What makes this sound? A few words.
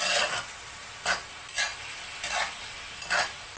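wok stirring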